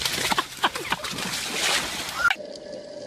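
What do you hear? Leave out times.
Black swan attacking: wings flapping, short repeated calls, and rustling and crashing through dry reeds.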